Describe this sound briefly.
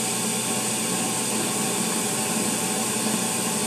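EMCO Unimat SL's small electric motor and belt-and-pulley drive running steadily, with the machine set up as a drill press and the bottom belt on the lower pulley for its slower speed: an even hum with a higher whine over a hiss.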